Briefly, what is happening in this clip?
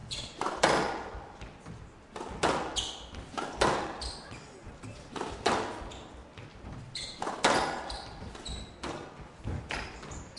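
Squash ball being struck by rackets and hitting the walls of a glass court in a fast rally.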